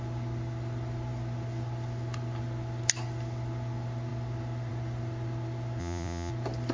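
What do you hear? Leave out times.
O gauge model train running: the locomotive's small electric motor whirring over a steady hum, with the wheels of the locomotive and goods wagons clicking over rail joints and points.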